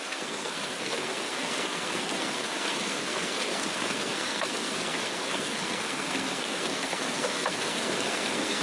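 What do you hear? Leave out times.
Dried red chillies frying in oil in a steel pan: a steady sizzle with scattered pops and crackles.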